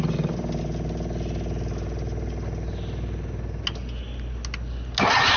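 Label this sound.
generator engine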